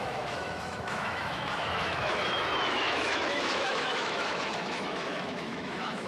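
Kawasaki T-4 jet trainers flying past with a continuous jet noise that grows louder about two seconds in. A whine falls in pitch as they go by.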